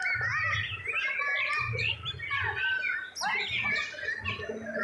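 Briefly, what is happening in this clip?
Many small birds chirping and twittering in overlapping short calls, with soft low thumps recurring underneath.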